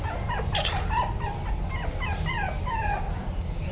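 Young Yorkshire terrier puppies, about 50 days old, whimpering and yipping: a rapid string of short, high squeaks, each falling in pitch, that fades out shortly before the end.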